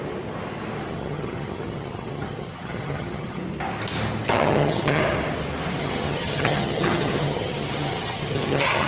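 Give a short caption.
Antweight combat robots fighting: the spinning drum weapons run steadily under several sharp bangs and thuds as the drums strike each other and the robots are thrown into the arena walls.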